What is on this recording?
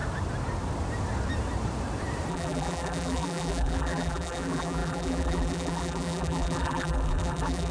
Soundscapes > Nature
Pink footed geese at dusk roosting at Aberlady Bay. End of Storm Amy. Line Audio CM4s, ORTF.
wind, bird-calls, soundscape, nature, geese, field-recording, birds, pink-footed-geese, dusk